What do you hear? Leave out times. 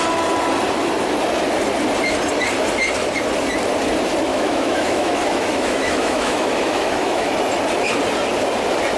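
ET41 twin-section electric locomotive passing.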